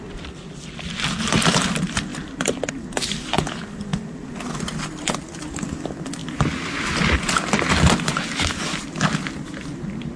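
Rustling and crinkling of a blanket and tent fabric as a person shifts about inside a tent, with scattered sharp clicks and taps. It comes in two bouts, about a second in and again from around seven seconds in.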